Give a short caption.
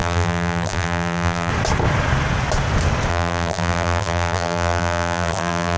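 Cleaver chopping the husk off a young green coconut.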